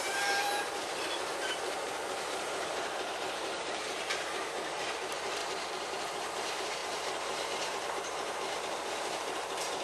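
Narrow-gauge EMD diesel-electric locomotives running slowly past, a steady rumble of engine and wheels on track, with a few faint clicks of wheels crossing rail joints.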